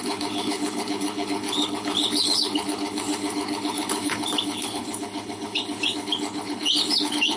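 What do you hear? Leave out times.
Baby chicks peeping in quick runs of short, high, falling chirps, with pauses between the runs. A steady low hum runs underneath.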